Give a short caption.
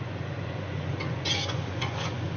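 Chopped tomatoes frying in hot oil in a large metal pot, sizzling steadily.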